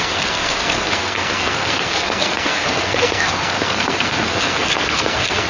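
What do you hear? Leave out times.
Steady rain falling, with many short sharp ticks of drops striking nearby surfaces.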